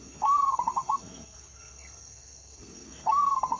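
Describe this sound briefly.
Zebra dove (perkutut) cooing.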